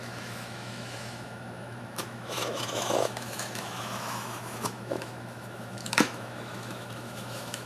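Utility knife blade slicing through packing tape on a cardboard box, with a rasping scrape about two and a half seconds in. A few clicks of the knife and cardboard, the loudest a sharp click a little past the middle.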